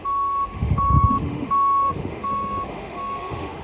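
Rear-loader garbage truck's reversing alarm beeping at a steady rate, about one beep every three-quarters of a second, with a low rumble underneath that is loudest about a second in.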